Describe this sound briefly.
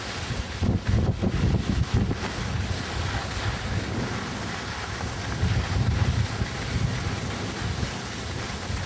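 Steady wind rushing over the microphone of a skier moving downhill, mixed with the hiss of skis sliding over snow.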